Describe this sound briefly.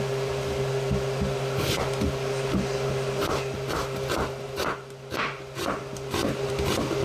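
Kitchen knife chopping an onion on a wooden cutting board.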